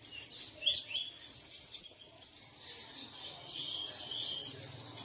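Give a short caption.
Male sunbird singing: a long, near-continuous run of high, rapid twittering notes.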